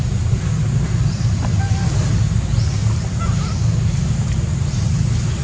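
An infant long-tailed macaque gives faint, brief whimpering calls: a couple of short squeaks about two seconds in and a wavering one about three and a half seconds in, over a steady low outdoor rumble.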